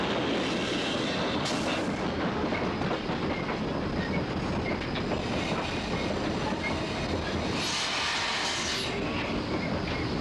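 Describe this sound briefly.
Heard from the cab, the US Army 2-8-0 steam locomotive No. 610 and its train run with a steady, loud noise of wheels on the rails.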